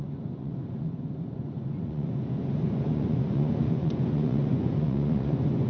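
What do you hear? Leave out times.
Steady low rumble of cabin noise inside a Boeing 787-10 at cruise.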